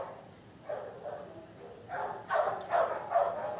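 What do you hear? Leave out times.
Shelter dogs barking in repeated short bursts.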